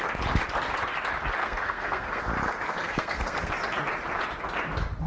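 Audience applauding: a dense, steady clapping that fades out near the end.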